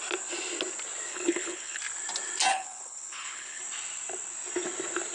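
Insects chirping in a steady high drone, with light knocks from steps and handling and one sharp click about two and a half seconds in as the outdoor breaker panel is handled.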